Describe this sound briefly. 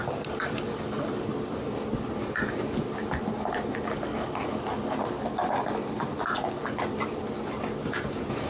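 Small plastic shot cups clicking and tapping as a Cavalier King Charles Spaniel noses and knocks them about on carpet, mixed with the dog chewing treats it finds. The clicks come scattered and light.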